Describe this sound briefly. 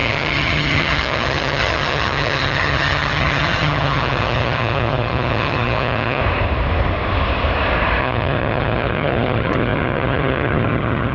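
Boeing 747 jet engines passing close.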